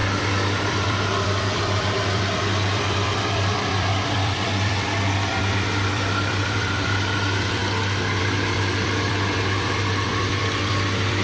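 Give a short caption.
Hamech DF140 woodworking machine running steadily, its motors and cutter spinning with a constant low hum and no change in load.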